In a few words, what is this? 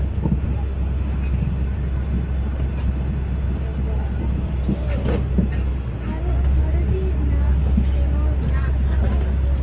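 truck engine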